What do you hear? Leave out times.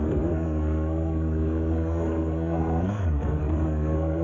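GasGas two-stroke enduro motorcycle engine being ridden, its pitch climbing and dropping again and again as the throttle opens and closes. A steady low rumble runs underneath.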